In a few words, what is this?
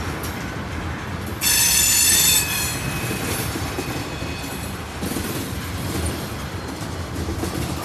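freight train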